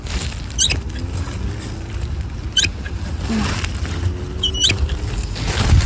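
Wind rumbling on the microphone, with a few short sharp clicks about two seconds apart.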